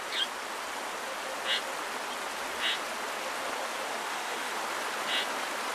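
Steady rush of flowing water, with a bird giving four short, raspy calls a second or two apart.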